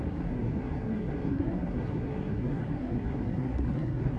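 Steady low rumble of a car's engine and tyres, heard from inside the cabin while driving slowly.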